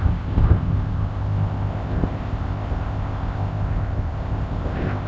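Strong wind buffeting the microphone over the steady noise of lake waves breaking against a breakwater.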